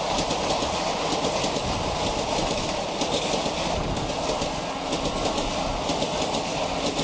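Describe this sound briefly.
A WAP-4 electric locomotive hauling an express sounds its air horn as it approaches on the next track: two blasts.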